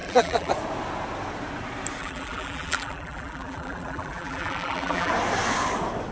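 A person laughs briefly in a few quick bursts, over steady outdoor background noise that swells up for a couple of seconds near the end.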